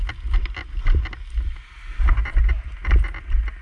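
Footsteps through tall dry grass: rustling and snapping stalks, with low thumps from a body-worn microphone jostling at each stride.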